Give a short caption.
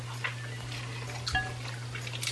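Sparse light clicks and taps of forks against plates and bowls, with eating sounds, over a steady low hum.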